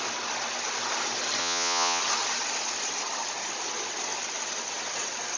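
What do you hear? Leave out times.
Prewar Marx tinplate toy trains running on metal track: a steady whir of the electric motor with the rattle of wheels on the rails.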